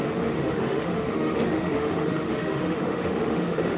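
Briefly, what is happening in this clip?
Steady machine-like hum and hiss of kitchen background noise.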